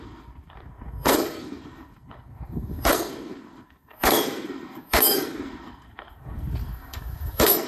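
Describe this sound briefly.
AR-15 semi-automatic rifle fired about twenty times. A few spaced shots come first.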